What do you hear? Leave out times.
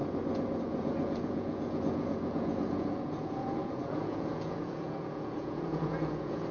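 Cabin sound of a 2014 NovaBus LFS hybrid bus under way: its Cummins ISL9 diesel and Allison EP40 hybrid drive make a steady low drone whose pitch shifts now and then, with passengers' voices in the background.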